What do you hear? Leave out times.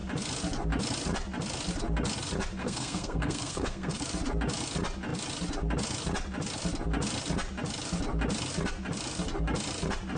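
Circa 1926 Reid Type A two-cycle hot-tube-ignition oil-field engine running steadily.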